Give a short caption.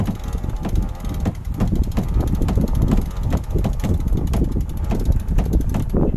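Sailing yacht's sheet winch being cranked, its pawls clicking rapidly, over wind buffeting the microphone.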